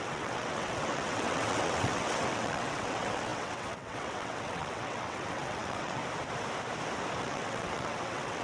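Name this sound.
ocean waves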